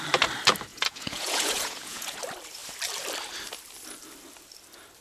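Water splashing and sloshing in the shallows, with a few sharp knocks in the first second or so, then fading away over the last couple of seconds.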